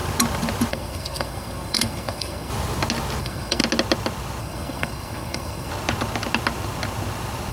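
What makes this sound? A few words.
suction syringe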